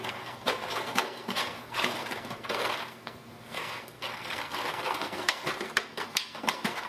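Empty plastic soda bottle crinkling and crackling in irregular bursts of sharp clicks as a miniature dachshund puppy bites, pushes and drags it around.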